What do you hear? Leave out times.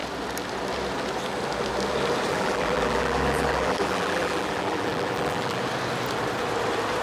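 Street traffic on wet roads.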